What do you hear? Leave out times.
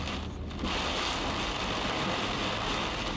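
Heavy rain pelting a moving car, heard from inside the cabin, mixed with tyre hiss on the flooded road.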